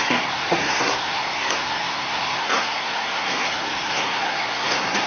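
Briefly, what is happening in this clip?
Radio tuned to an empty frequency, giving a steady hiss of static with irregular crackles and clicks scattered through it.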